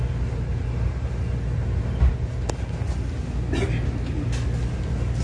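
Steady low background rumble, with one dull thump about two seconds in.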